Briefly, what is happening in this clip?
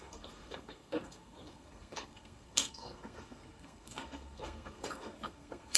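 Close-miked eating by hand: chewing and mouth smacks heard as scattered sharp clicks.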